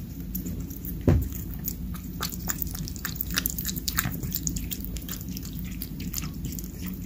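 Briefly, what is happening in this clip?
A cat eating wet paté cat food from a bowl: soft, wet licking and chewing clicks.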